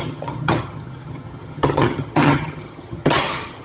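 A handful of sharp plastic knocks and clicks as the clear dust container of a Philips PowerCyclone 5 bagless vacuum is seated back onto the vacuum body. The loudest knock comes about three seconds in.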